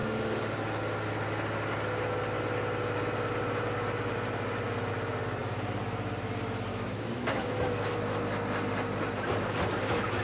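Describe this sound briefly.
John Deere tractor's diesel engine running at a steady speed under load as it drags a cultivator through hard soil.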